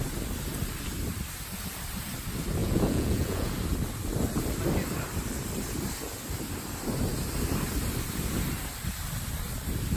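Wind buffeting a handheld phone's microphone: a low, rushing noise that swells and eases in gusts.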